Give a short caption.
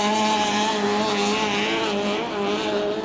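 Racing powerboat engine running flat out as the boat passes, its pitch wavering up and down as the hull skips over the water.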